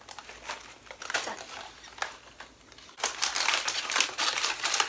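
A small cardboard box is handled and opened, with scattered light taps and scrapes. From about three seconds in there is a louder, steady crinkling of plastic packaging as the contents are rummaged through.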